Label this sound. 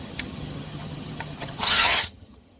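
power drill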